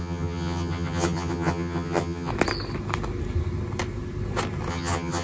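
Cockatiel's feet tapping and scratching on a fabric sofa cover as it walks, a scatter of light, irregular clicks.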